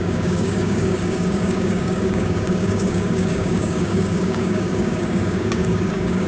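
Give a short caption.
Oil sizzling steadily around mustard-flower fritters shallow-frying in a frying pan as they are turned over one by one.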